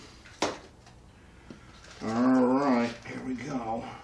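A man humming a wordless tune in two short phrases, the first the louder and longer. Just over half a second in there is a single sharp click.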